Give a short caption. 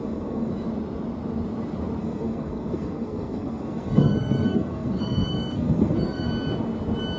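Class 442 electric multiple unit standing at the platform with a steady hum.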